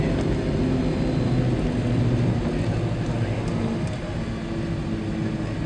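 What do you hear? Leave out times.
MD-80 airliner's cabin noise during the landing rollout: a loud, steady rumble of the rear-mounted Pratt & Whitney JT8D engines and the wheels on the runway.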